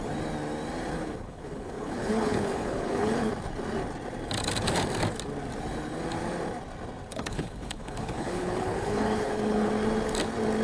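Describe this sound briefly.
Arrma Mojave 6S RC truck's brushless motor whining as it drives.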